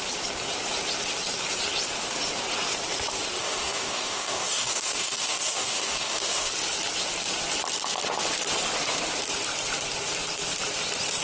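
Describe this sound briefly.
Beef ribs sizzling on a grill over charcoal briquettes in a cast-iron camp oven while barbecue sauce is brushed on. A steady hiss flares up into louder crackling a few times.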